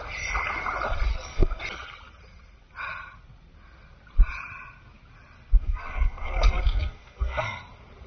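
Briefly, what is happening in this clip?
Shallow seawater sloshing and splashing, with scattered knocks and thumps.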